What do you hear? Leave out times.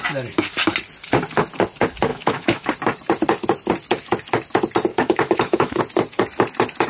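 Cleaver chopping grilled kokoreç on a cutting board.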